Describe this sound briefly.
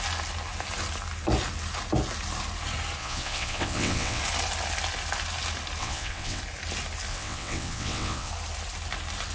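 Wooden spoon stirring and scraping jollof rice in a metal pot, the rice sizzling on the heat as it steams.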